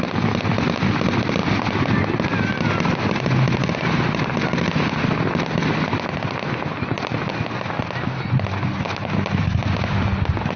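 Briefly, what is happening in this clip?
Fireworks going off in a rapid, continuous crackle of cracks and pops.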